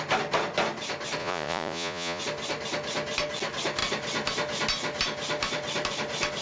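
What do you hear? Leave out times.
Blacksmith's hammer striking a red-hot iron bar on the anvil in fast, even runs of blows. The later strikes carry a clear ring. A steady low hum runs underneath.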